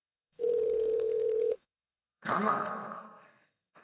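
A telephone ringing tone on the line: one long, steady beep lasting about a second, the call ringing through before it is answered. About two and a half seconds in, a voice answers "Maa".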